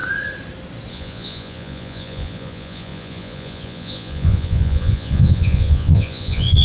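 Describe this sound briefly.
Birds chirping and calling in the background, many short chirps and a few rising notes.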